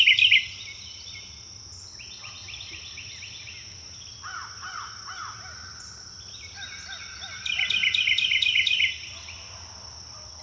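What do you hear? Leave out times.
Wild birds calling.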